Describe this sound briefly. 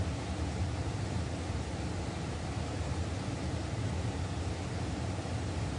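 Rushing water of a fast river: a steady, unbroken rush of noise, heaviest in the low and middle range.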